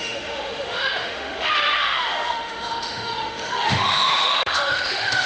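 Sounds of a basketball game in a gymnasium: voices shouting and calling out, and a basketball bouncing on the hardwood court, with a heavy thud about three and a half seconds in and quick sharp knocks near the end.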